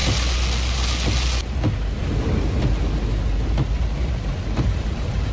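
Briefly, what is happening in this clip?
Heavy rain beating on a moving vehicle's windshield and body, over a steady low rumble of engine and tyres on the flooded road, heard from inside the cabin.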